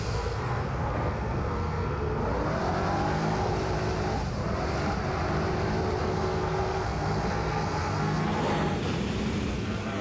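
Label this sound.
car engine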